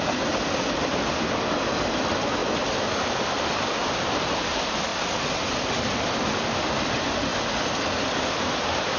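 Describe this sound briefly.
Canadian Pacific freight train of autorack cars passing close by.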